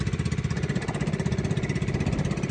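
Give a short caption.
Small fishing boat's engine running steadily under way, a fast even chug.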